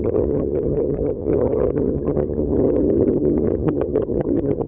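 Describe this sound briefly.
Underwater sound: a steady, muffled rush of water with many irregular sharp clicks and crackles throughout.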